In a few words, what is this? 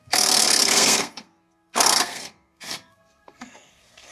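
power tool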